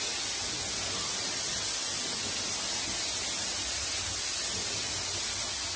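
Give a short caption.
Compressed air hissing steadily from the air hose and paint spray gun, an even, high hiss that does not change.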